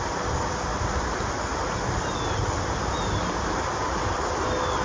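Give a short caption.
Outdoor field ambience: a steady low rumble.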